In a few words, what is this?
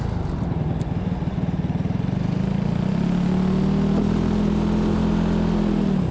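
kart engine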